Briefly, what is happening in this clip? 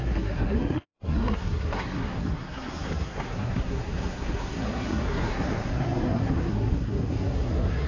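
Wind buffeting the microphone while riding a downhill mountain bike down a wet trail, over a steady low rumble of tyres and bike.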